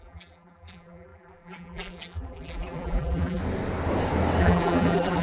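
A steady low hum with a few sharp clicks, then a loud rush of air building from about three seconds in and peaking near the end. Air is being blown into a tubeless tyre on a tyre changer while the bead is pushed against the rim, and it escapes through the gap of a bead that is not yet seated.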